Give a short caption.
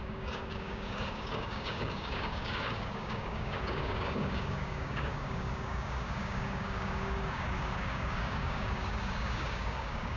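Heavy earthmoving machinery running steadily with a low rumble and a faint wavering hum.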